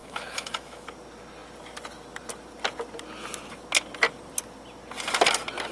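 Irregular small clicks and rattles of wire leads and plastic connectors being handled at a homemade solar panel's junction box, with a denser run of clicks about five seconds in.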